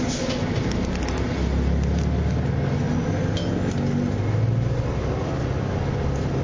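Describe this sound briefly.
Cabin noise of a 2003 Orion VII diesel bus under way, with its Detroit Diesel Series 50 engine and Allison transmission running in a steady drone and a few light knocks.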